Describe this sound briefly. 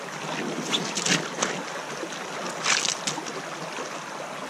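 Steady rush of a creek running into a lake.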